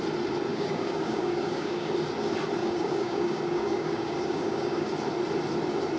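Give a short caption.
Gas forge running: a steady, loud rushing noise with a constant hum underneath.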